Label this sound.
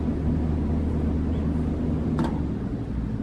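goat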